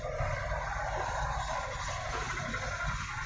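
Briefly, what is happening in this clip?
Wide flat paintbrush stroking gesso across a primed canvas.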